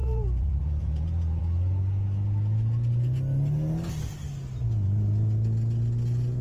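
Nissan 240SX's swapped-in SR20DET turbocharged four-cylinder accelerating hard, heard from inside the cabin. The engine note climbs through one gear and drops at a shift about four seconds in, with a short hiss. It then climbs again through the next gear and drops once more at another shift at the very end.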